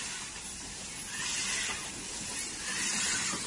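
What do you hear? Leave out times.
Train of carriages rolling past on the rails, pushed by a coal-fired X class steam locomotive.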